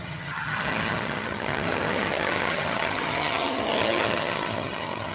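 Two drag-racing cars at full throttle down the strip, hitting full power suddenly about half a second in. Their engines' pitch climbs and drops back through the gear changes, loudest as they pass about four seconds in, then easing off as they pull away.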